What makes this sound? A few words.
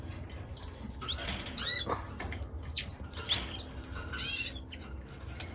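canary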